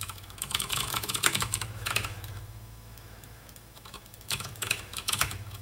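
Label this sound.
keyboard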